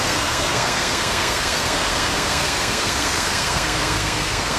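Indoor waterfall (Jewel Changi's Rain Vortex) pouring from the glass dome into its pool, a steady, even rush of falling water.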